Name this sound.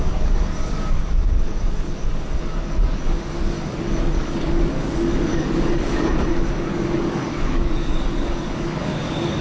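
jet engine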